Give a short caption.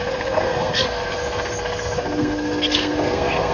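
Wild birds chirping and calling, many quick overlapping chirps, over a steady unbroken droning tone.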